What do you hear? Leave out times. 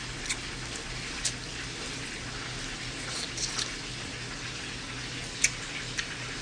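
Wet mouth sounds of a person sucking and chewing orange pulp: scattered short smacks and slurps.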